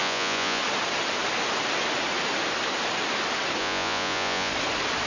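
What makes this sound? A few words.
wind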